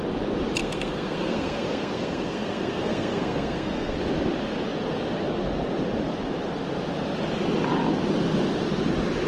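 Steady surf washing on the beach, with wind rumbling on the microphone.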